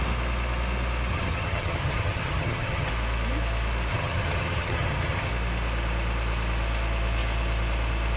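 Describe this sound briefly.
Hino 500 truck's diesel engine running steadily to power the truck-mounted knuckle-boom crane, with a hydraulic whine that rises and falls in pitch as the boom is folded down.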